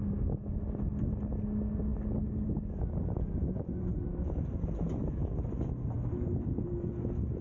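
Front-load garbage truck running, a steady engine rumble and low hum, with wind buffeting the microphone. A couple of sharp knocks sound near the end.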